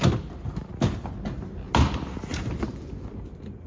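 Sharp plastic clicks and knocks from a Tesla Model Y's plastic cowl apron panel being lifted off its clips by hand, three clear ones with the loudest about two seconds in.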